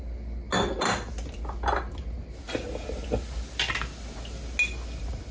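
A metal spoon and glass spice jars being handled, making a few sharp clinks and knocks. There are two loud knocks close together about a second in, lighter clinks through the middle, and one clink near the end that rings briefly.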